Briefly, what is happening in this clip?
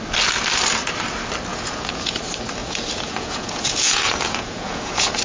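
A paper envelope being prised open with a plastic card slid under the flap: irregular rustling and short tearing sounds.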